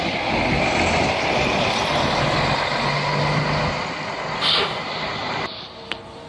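Mercedes-Benz Citaro city bus passing close and pulling away, its diesel engine running with a steady low drone. There is a short hiss of air about four and a half seconds in. The sound falls away sharply about five and a half seconds in.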